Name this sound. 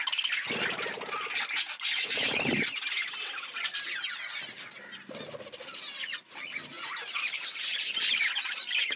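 budgerigar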